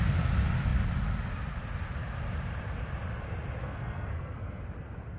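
Airbus A320 jet engines winding down, heard from the cabin: a low rumble and hiss that fades steadily.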